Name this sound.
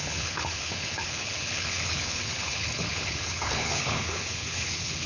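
frying pan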